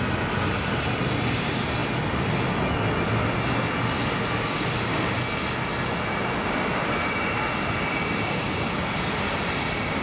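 Kawasaki C-1 transport's twin JT8D turbofan engines running at taxi power as it taxis: a steady jet whine of several high tones over a low rumble.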